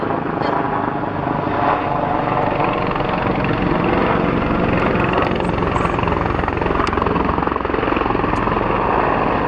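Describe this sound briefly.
A firefighting helicopter's rotor beating steadily as it circles low.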